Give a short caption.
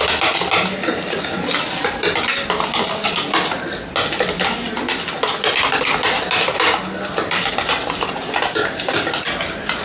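Wire whisk beating a thick yogurt-and-cream marinade in a stainless steel bowl: rapid, irregular clicks and scrapes of the wire against the metal, with a wet slapping of the mixture.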